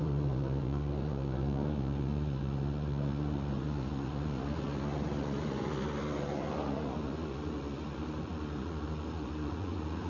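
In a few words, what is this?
truck engine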